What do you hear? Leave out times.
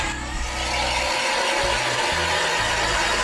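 StrikeMaster Lithium 40V electric ice auger drilling into lake ice.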